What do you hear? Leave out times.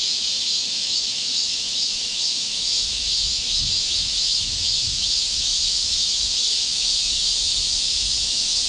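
Steady, high-pitched chorus of insects buzzing, with a fast pulsing shimmer.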